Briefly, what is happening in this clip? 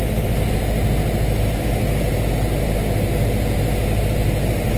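Piper PA-28 Cherokee's piston engine and propeller droning steadily, heard from inside the cockpit on approach to land.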